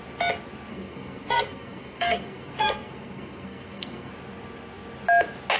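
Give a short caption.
DTMF keypad tones from a Baofeng UV-5R handheld transceiver: eight short beeps in three quick groups as digits are keyed in. They are the remote-control code that tells a Wouxun KG-UV920P to change its frequency.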